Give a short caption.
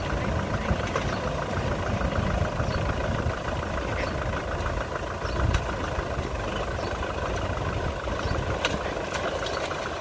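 Kubota M6040SU tractor's four-cylinder diesel engine running steadily at low revs, with an even firing beat.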